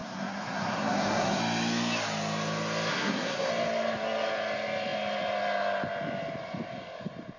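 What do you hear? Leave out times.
Ducati Scrambler 800's air-cooled L-twin engine through its standard muffler, growing louder as the bike approaches, its pitch rising and bending with the throttle.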